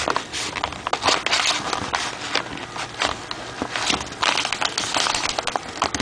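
A paper mailing envelope being cut with scissors and then picked at by fingers along its tight edge: a run of paper crackling and crinkling with sharp clicks, busier in the second half.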